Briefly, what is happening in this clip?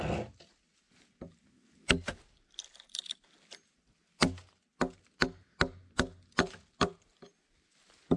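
An axe chopping into a log.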